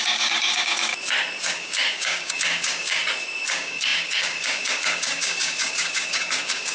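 Chef's knife chopping fast on a wooden cutting board, first through sliced red onion in a quick dense patter, then, after about a second and a half, through coriander leaves in even taps about five a second.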